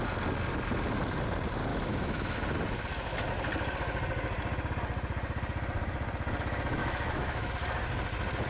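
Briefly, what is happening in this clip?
Royal Enfield Classic 500's air-cooled single-cylinder engine running steadily, freshly refilled with new oil after an oil and filter change.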